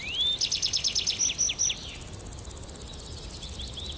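A small bird chirping: a rising whistle, then a quick run of high notes and a few falling ones in the first two seconds, with fainter chirps again near the end.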